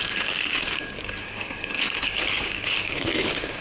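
Irregular crinkling and rustling in short bursts, with a single soft knock near the end.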